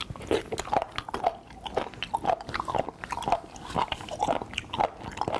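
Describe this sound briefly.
Close-miked chewing of raw spoon worm (gaebul), with a steady rhythm of chews and bites.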